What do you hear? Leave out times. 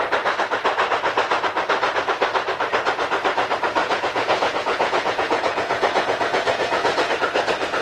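Narrow-gauge steam locomotive No. 488, a former Denver & Rio Grande Western K-36 2-8-2, working with steady rhythmic exhaust chuffs.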